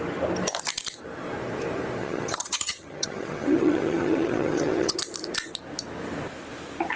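Glass cups clinking as they are handled on a metal tray and filled with ice cream: several short clusters of sharp clicks over a steady hiss, with a last single clink near the end.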